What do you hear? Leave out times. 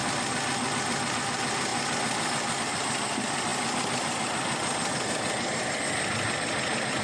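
Porsche 912's air-cooled flat-four engine running steadily, heard close up at the crankshaft pulley and fan belt.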